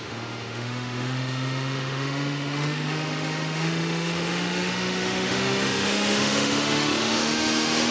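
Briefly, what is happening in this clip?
Light pro stock pulling tractor engines.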